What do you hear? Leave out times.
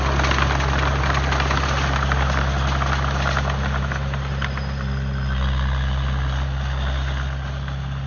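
Diesel engine of a small Komatsu D20A crawler bulldozer running steadily as it pushes soil, with a few brief clanks from the machine.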